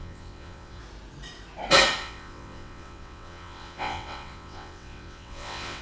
Poznan, Mateckiego Street - dish washing
dish washing, recorded from an other room.